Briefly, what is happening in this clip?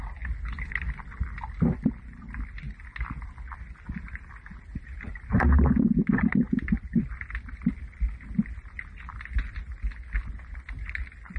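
Muffled underwater sound heard through a submerged camera: water moving and rushing, with scattered sharp clicks and knocks.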